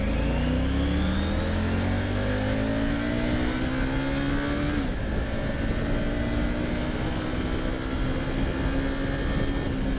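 Triumph Tiger 900 GT Low's 888cc inline-three engine accelerating hard in first gear, revs climbing for about five seconds. A quick upshift into second follows, then a steady pull with the revs rising slowly, under a constant rush of wind.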